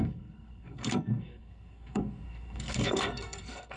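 Metallic clacks of a belt-fed Browning M1919 machine gun's action being worked by hand: three sharp clacks about a second apart, then a short rattle of metal about three seconds in. The gun is having feeding problems.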